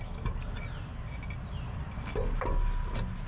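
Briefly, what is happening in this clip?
Metal knocks and clinks as a Warner Electric PTO clutch/brake is pushed up onto the mower engine's crankshaft and worked into place.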